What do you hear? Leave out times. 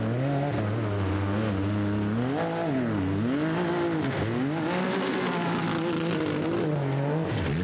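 A hill-climb race UTV's engine revving hard, over and over.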